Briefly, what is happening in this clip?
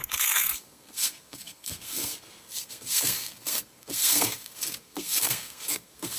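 Hands squeezing, kneading and pressing slime.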